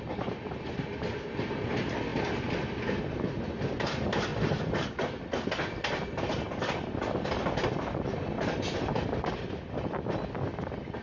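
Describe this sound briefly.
A passenger express train's wheels clattering over rail joints and points at speed, heard from aboard the coach, with a steady rush of running noise. The clatter comes in a dense, continuous run.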